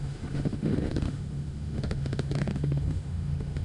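A low steady hum in the room, with faint clicks and rustles of a handheld camera being moved.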